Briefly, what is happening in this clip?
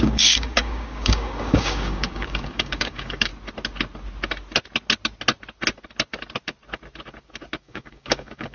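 Socket ratchet wrench clicking as a seat-rail bolt is undone, in loud strokes of clicks.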